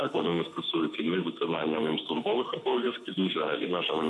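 A man speaking over a telephone line; the voice sounds thin, with the top end cut off.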